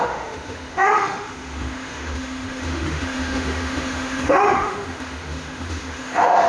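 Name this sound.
dog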